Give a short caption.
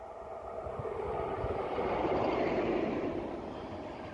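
Electric locomotive hauling a train of passenger coaches passing at speed.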